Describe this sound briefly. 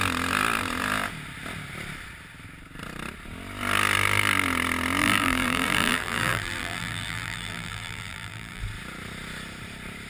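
Motocross motorcycle engine heard from on board, revving up and dropping back again and again as the throttle opens and shuts.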